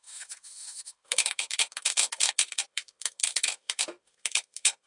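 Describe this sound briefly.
A run of clinks, taps and scrapes of glassware and utensils as an iced coffee is put together, broken by brief silences. A few longer steady noisy stretches stand among them.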